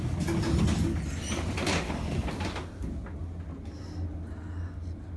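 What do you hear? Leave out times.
Two short high beeps as a lift floor button is pressed.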